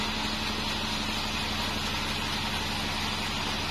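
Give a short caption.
Bandsaw mill running with a steady hum and hiss as its blade saws along a beam of Bayur wood.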